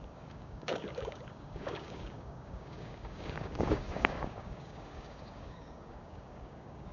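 Water splashing as a hooked roach thrashes at the surface and is drawn over the landing net. There are two bouts, about half a second in and a louder one around three to four seconds in, the second ending with a sharp click.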